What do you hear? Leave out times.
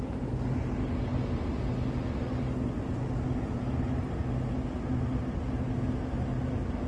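Distant diesel freight locomotives, an EMD SD70M-2 leading a GE C44-9W, running as they approach: a steady low drone with a regular throb under it.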